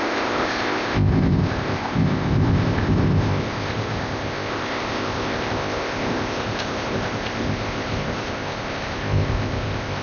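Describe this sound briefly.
Heavy rain pouring steadily on tree foliage, a constant hiss.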